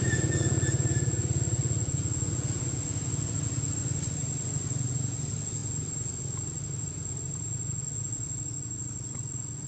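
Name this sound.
vehicle engine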